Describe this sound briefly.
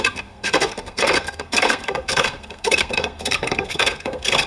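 A hand-forged hook tool cutting a jacaranda bowl blank on a treadle-driven spring pole lathe.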